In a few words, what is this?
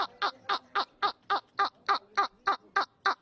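laughter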